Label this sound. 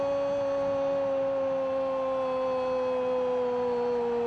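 commentator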